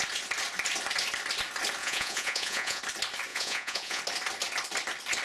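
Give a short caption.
Audience applauding.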